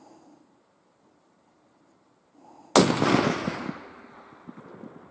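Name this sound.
rifle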